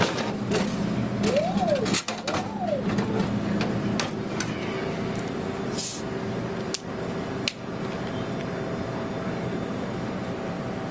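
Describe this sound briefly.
Glass-front drink vending machine humming.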